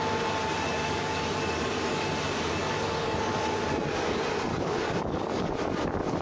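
Wind rushing over the microphone on the deck of a sailing catamaran under way, gustier and choppier from about five seconds in, with a faint steady hum underneath.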